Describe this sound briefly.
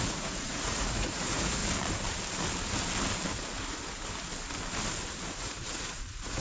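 Blue plastic tarpaulin crinkling and rustling as it is unfolded and spread out by hand.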